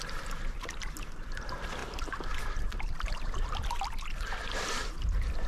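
Shallow stream water splashing and sloshing, with scattered small clicks and knocks.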